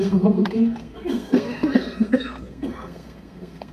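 A man's voice over a handheld microphone, talking and coughing, then falling quiet for the last second.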